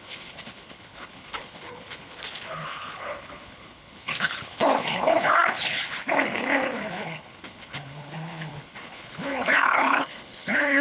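Two dogs play-fighting, growling in rough bursts of about a second each that begin about four and a half seconds in.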